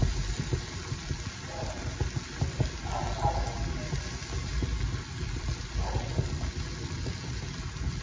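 Melted cheese sizzling faintly in a hot frying pan, a steady high hiss, with small clicks and taps from a metal strainer spoon as tapioca flour is shaken through it over the pan.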